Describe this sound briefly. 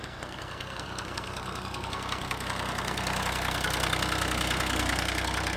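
Vintage tractor engines running steadily as tractors drive slowly past one after another.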